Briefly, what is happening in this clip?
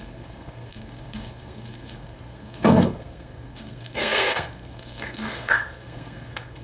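A tabby kitten pawing at dried flowers in a ceramic vase.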